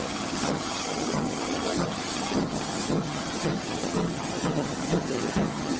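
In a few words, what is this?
steam locomotive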